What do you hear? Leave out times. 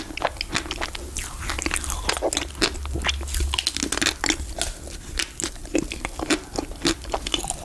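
Close-miked biting and chewing of a Magnum Ruby ice cream bar: the thin ruby chocolate shell cracking and crunching between the teeth over soft ice cream, in a dense run of crisp crackles.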